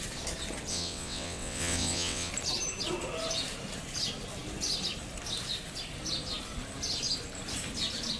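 Small birds chirping over and over in quick, short high calls, with faint voices murmuring underneath and a dull thump about one and a half seconds in.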